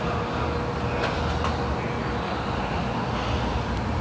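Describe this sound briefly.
A Yamaha Road Star 1600's air-cooled V-twin idling, a steady low rumble.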